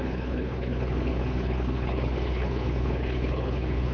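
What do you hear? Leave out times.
Bobcat MT85 mini track loader's diesel engine running steadily.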